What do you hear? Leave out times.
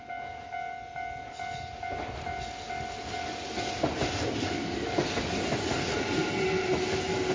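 Kintetsu 50000 series electric limited express train passing close by, its wheels clattering over the rail joints.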